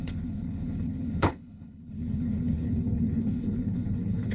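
Chevrolet Avalanche's 5.3-litre V8 idling with a steady low rumble. About a second in, a sharp slam as the side cargo-box lid is shut, and a smaller click near the end.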